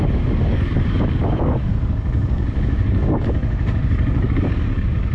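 Honda CRF300L's single-cylinder engine running steadily while the motorcycle is ridden through town.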